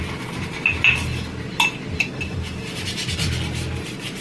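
Glass candle jars clinking against each other and the counter as they are handled and wiped clean, with several sharp clinks in the first two and a half seconds, the loudest about a second in. After that comes a softer rubbing of cloth on glass.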